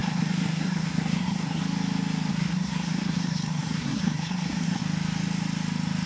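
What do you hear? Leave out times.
Sears ST16 garden tractor's engine running steadily as the tractor pulls a plow through garden soil.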